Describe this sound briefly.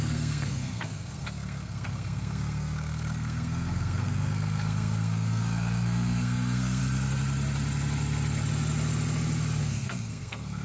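Car engine running and being revved up and down.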